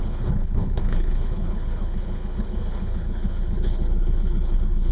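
Boat engine running at idle, a steady low throb with an even pulse.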